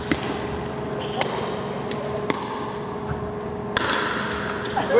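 Pickleball paddles striking a plastic pickleball in a rally, a sharp hollow pop like a ping-pong ball about once a second. Players' voices come in near the end.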